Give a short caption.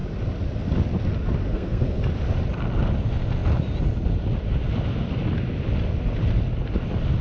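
Wind buffeting an action camera's microphone while skiing downhill, a loud steady rumble.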